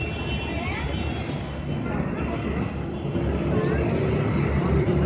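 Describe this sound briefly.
Busy street traffic: motor vehicles running close by, with people's voices mixed in.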